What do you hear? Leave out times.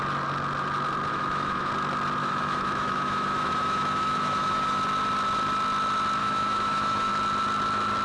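Motorcycle engine running at highway speed with wind rush, a high whine slowly rising in pitch.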